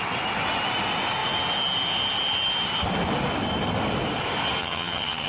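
Jet engine of a jet-powered truck running, a loud rush with a steady high whine; a sudden thump a little past halfway, followed by a deeper rumble for about a second.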